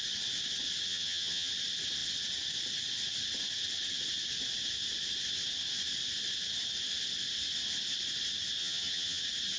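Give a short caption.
Jungle insects in a really loud, unbroken chorus: several high, steady buzzing trills at different pitches layered into one constant drone.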